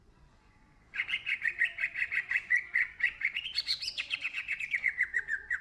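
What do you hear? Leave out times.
Male green leafbird (cucak ijo) singing in four bouts of fast, tightly packed, harsh bursts of notes and trills, with short pauses between them.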